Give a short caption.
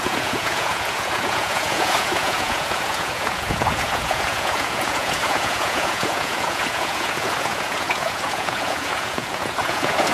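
Pangasius catfish in a feeding frenzy, a dense shoal thrashing and splashing at the surface of a pond as feed pellets are scattered. The water churns continuously.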